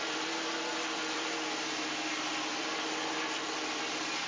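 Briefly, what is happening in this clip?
Home-built circular sawmill running.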